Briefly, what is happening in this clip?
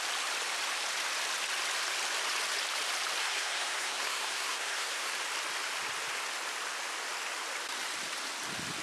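A small woodland stream running over stones, a steady rush and splash of water.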